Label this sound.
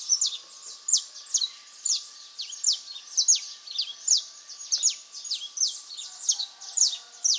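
bird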